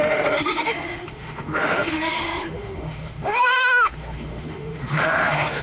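Goat bleating four times in a row, each call about half a second to a second long; the third call is the loudest and clearest.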